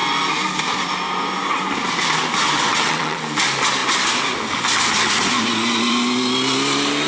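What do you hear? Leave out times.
Hill-climb race car engines revving hard through a hairpin, pitch climbing and dropping with throttle and gear changes, one car after another.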